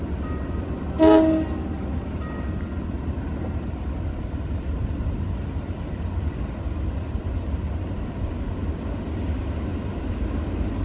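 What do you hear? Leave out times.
Diesel-electric locomotive hauling a train of tank wagons as it approaches.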